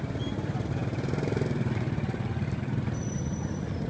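A motorcycle engine running steadily close by, a low, fast-pulsing engine sound.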